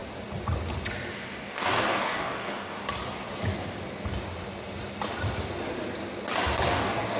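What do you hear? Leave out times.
Badminton rally.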